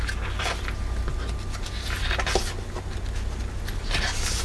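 Pages of a paper pad being turned and handled: scattered soft paper rustles and flicks, with a longer sliding rustle about four seconds in, over a steady low background hum.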